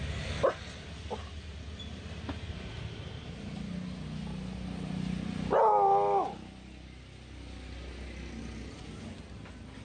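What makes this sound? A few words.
dog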